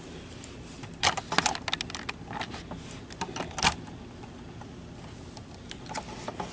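Handling noise: a quick run of light clicks and rattles as hands work a small metal tool and the knitted piece, with a few more clicks near the end.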